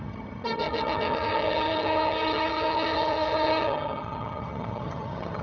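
An EMD WDG-4 diesel locomotive sounds one steady horn blast of about three seconds, starting about half a second in. After the horn stops, the approaching locomotive's engine and the train's wheels are heard running.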